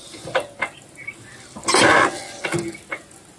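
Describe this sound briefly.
Single-cylinder 12 hp stationary diesel engine being turned over by hand.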